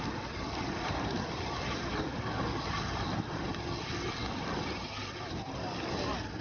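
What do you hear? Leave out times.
Electric R/C monster truck motors whining, rising and falling in pitch as the truck speeds up and slows on gravel, with a crowd chattering in the background.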